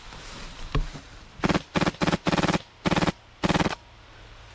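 Airsoft rifle, a Wolverine MTW running on high-pressure air, firing about six short full-auto bursts in quick succession over roughly two seconds. Each burst is a fast rattle of individual shots.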